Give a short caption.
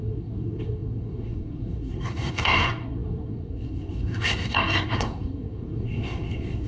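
Kitchen knife slicing through a tomato, the blade clicking down onto a thin plastic cutting board with each cut, in separate strokes at uneven intervals.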